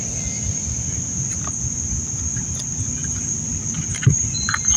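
Steady high-pitched insect chorus, like crickets. A few light clicks and one sharp knock about four seconds in come from cards being handled at the table.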